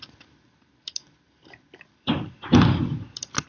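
A few sharp computer mouse clicks while drawing in CAD software, several of them in a quick run near the end. About two and a half seconds in there is a short, louder rush of noise.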